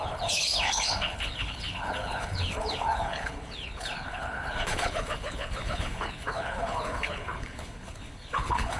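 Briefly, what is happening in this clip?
Domestic chickens clucking in runs of low, repeated calls.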